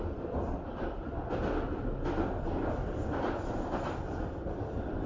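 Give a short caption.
A London Underground Northern Line tube train, 1995 Tube Stock, running through a tunnel, heard from inside the carriage.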